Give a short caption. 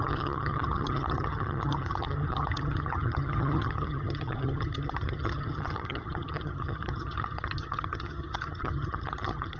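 Muffled underwater noise picked up by the camera: water surging and sloshing, with many small sharp clicks scattered throughout.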